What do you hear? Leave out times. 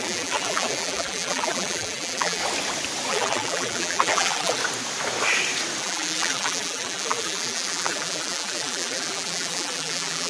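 Steady rushing of a waterfall and the river below it, an even, constant hiss of falling and flowing water.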